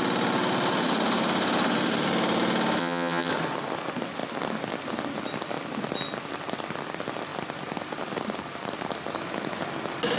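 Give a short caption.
Long-reach demolition excavator working.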